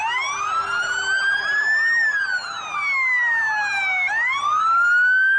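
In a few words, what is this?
siren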